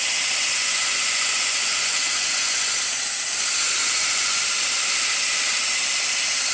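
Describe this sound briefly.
Belt grinder with a blue abrasive belt grinding a steel knife blank: a steady, high hiss of belt on steel.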